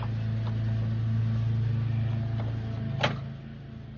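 Plastic cooling-fan shroud knocking against the radiator as it is pushed down into its mounting grooves: a light click at the start and one sharp knock about three seconds in. Under it runs a steady low motor hum.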